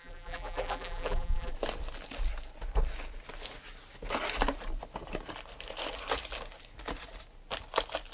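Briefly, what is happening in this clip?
Wrapped Panini Classics football card packs crinkling and rustling as they are pulled out of a cardboard hobby box and laid down, with irregular small clicks and taps.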